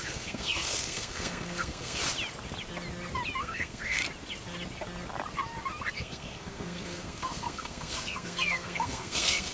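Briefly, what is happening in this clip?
A flock of two-month-old chickens peeping and clucking softly, many short chirps overlapping throughout, with a few brief bursts of rustling noise.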